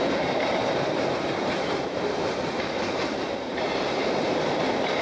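Container freight train's wagons rolling past: a steady rumble and rattle of steel wheels on the rails.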